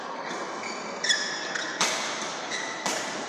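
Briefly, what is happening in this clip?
Badminton racquets hitting the shuttlecock in a fast doubles rally: several sharp smacks.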